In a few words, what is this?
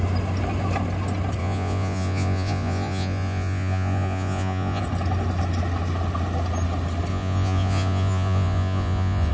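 bulldozer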